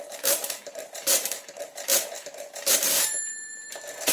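Muldivo pinwheel mechanical calculator being cranked anti-clockwise to subtract: about four turns, each a clatter of gear and carriage clicks, then its bell rings with a clear tone that fades. The bell is the sign that the subtraction has overdrawn the result register below zero during division.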